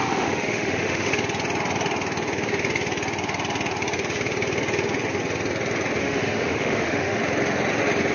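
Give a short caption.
Engine-driven rice thresher running steadily, its small engine working continuously.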